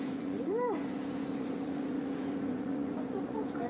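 A steady low motor drone, like a distant engine, runs throughout. About a second in, a single short voiced call rises and falls in pitch, the loudest moment.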